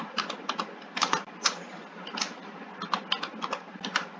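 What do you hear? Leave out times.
Computer keyboard typing.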